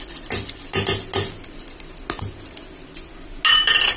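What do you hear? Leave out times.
Steel kitchen utensils clinking and scraping in scattered knocks as fried urad dal is tipped from a small steel bowl into a steel pan.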